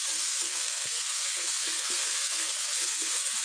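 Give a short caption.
Sliced pork and chopped garlic frying in hot oil in a wok: a steady sizzling hiss.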